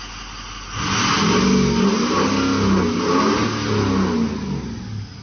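Ford 6.0 Power Stroke V8 turbo-diesel revved up from idle about half a second in, the pitch climbing and then falling back toward idle near the end. The engine is running hot and steady after a new injection pressure regulator (IPR) cured its hot crank-no-start.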